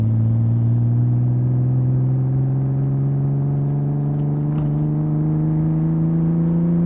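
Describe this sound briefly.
Exhaust of an R31 Nissan Skyline's RB25DET Neo turbocharged straight-six, picked up by a microphone at the rear of the car.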